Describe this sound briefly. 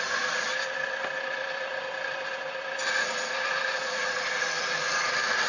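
Homemade table saw driven by a salvaged water-pump motor, its blade running with a steady whine while wooden strips are ripped through it.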